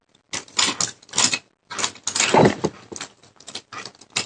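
Plastic clicks and rattles from a small refractor telescope tube being handled and fitted onto a tabletop tripod mount, with a louder knock about two and a half seconds in and lighter ticks after it.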